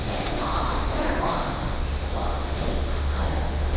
Gonghangjinim-ro, Gangseo-gu, Busan, 韓国 - At the airport
At the airport
18 December 2014, 09:30